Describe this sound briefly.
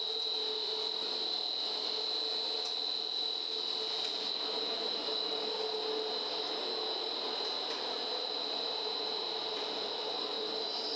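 MT-100 single-screw food extruder line running: a steady machine drone with a constant high whine over a lower hum.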